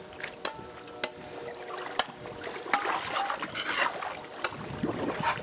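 Steel spade blade pushing a cut slab of pond ice down and under the surrounding ice: water sloshing and splashing in the open hole, with sharp knocks and scrapes of blade against ice.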